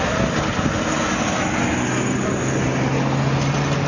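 Military pickup trucks driving by on a dirt track: engines running under a steady rush of noise, with a low engine drone coming up about two seconds in.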